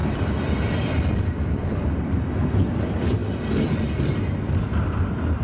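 Freight train rolling past: a steady, loud low noise of the cars on the rails, with a few faint higher squeaks near the middle.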